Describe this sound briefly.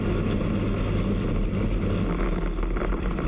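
Briggs & Stratton LO206 single-cylinder four-stroke kart engine running hard at racing speed, heard onboard, its pitch dropping and rising a few times as the kart lifts off and accelerates through corners.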